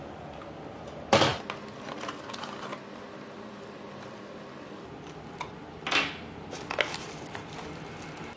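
Hard plastic parts being handled: an RC transmitter, battery packs and a plastic packaging tray, giving a few sharp clicks and knocks over a faint steady background. The loudest click comes about one and a half seconds in, with others around six and seven seconds.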